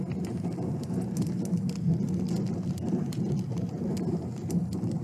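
Car driving on a gravel road, heard from inside the cabin: a steady low tyre and road rumble with scattered sharp ticks throughout.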